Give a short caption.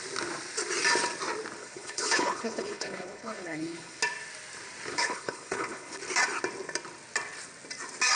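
Chopped spinach being stirred into chicken frying in masala in a metal pot with a metal spatula.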